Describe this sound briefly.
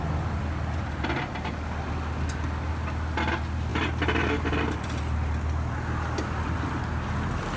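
Lifted Jeep Wrangler JK's engine running at low revs as it crawls slowly down a rocky embankment and drives past, with scattered crunches and scrapes from the tyres on rock, dirt and brushing grass.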